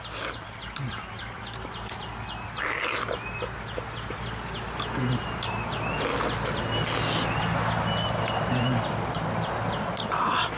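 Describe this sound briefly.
Close-up eating sounds of a whole ripe mango being bitten and sucked: wet mouth clicks and smacks.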